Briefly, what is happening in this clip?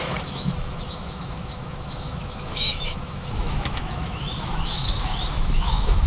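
Songbirds singing, with repeated short high chirps and trills throughout.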